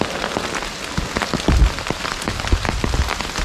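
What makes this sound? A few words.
rain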